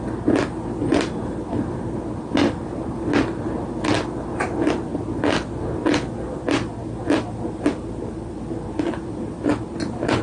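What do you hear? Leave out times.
Chewing of homemade coconut-coated Raffaello-style candy with the mouth closed.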